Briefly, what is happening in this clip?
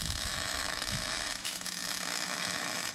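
Electric arc welding on a steel trailer axle: the arc runs unbroken with a steady crackling hiss.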